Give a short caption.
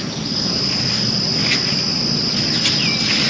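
Outdoor insect chorus: a steady, high, continuous trilling at two pitches, with a few faint clicks in between.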